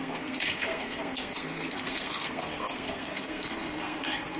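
Heavy rain falling: a steady hiss with many irregular sharp drip-like ticks.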